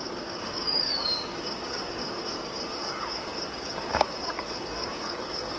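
Crickets trilling in an even, fast-pulsing high chirp. A short falling whistle comes about a second in, and a single soft click comes around four seconds in.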